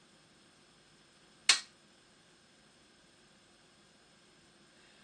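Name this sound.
laptop casing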